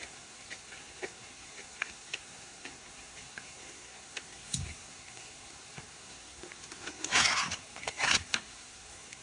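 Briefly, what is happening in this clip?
Close-miked mouth sounds of a person eating fried fast food: wet mouth clicks and crunchy chewing.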